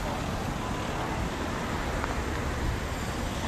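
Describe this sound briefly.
Road traffic noise: cars passing on a city street, with wind rumbling on the microphone.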